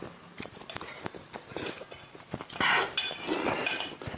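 Close-miked eating sounds of a person chewing a piece of corn on the cob soaked in curry sauce: wet chewing and sucking with many sharp mouth clicks and smacks. The slurping gets louder and busier from about halfway through.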